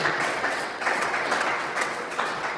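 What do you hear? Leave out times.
Table tennis ball clicking off the rackets and bouncing on the table in a fast rally, the hits ringing in a large echoing hall. A few scattered clicks come first.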